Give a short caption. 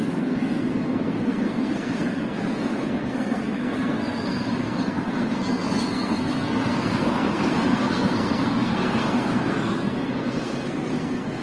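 Double-stack intermodal freight train's well cars rolling steadily past, their wheels rumbling on the rail.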